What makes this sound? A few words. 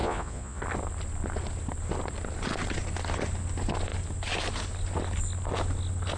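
footsteps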